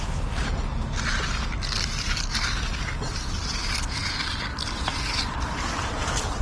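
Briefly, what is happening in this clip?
Hand edger scraping along the edge of freshly poured concrete in many short back-and-forth strokes, over a steady low rumble.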